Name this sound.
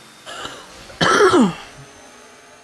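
throat clearing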